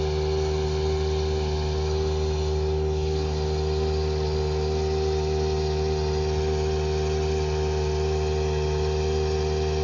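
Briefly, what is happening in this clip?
Toyota GR Yaris Rally1 car's turbocharged 1.6-litre four-cylinder engine idling steadily at a fast, even idle.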